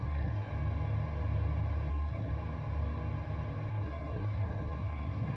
Kavarskas, Lithuania, dam bridge drone
contact microphones on a dam bridge